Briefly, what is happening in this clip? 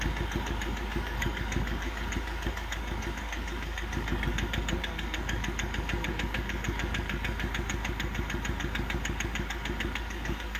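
Mahindra Scorpio's mHawk four-cylinder common-rail diesel idling rough with a rapid, steady tak-tak knock. This is a cylinder cut-out test, with injector connectors being pulled one at a time to find the bad one. The mechanic puts the knock and vibration down to one faulty injector.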